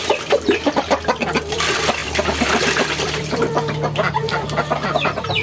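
Water splashing and pouring as dishes are rinsed with a scoop of water over a plastic basin, with chickens clucking in short calls near the end.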